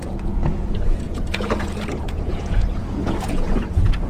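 Choppy water slapping against the hull of a small open boat over a steady low rumble, with occasional small knocks and clicks.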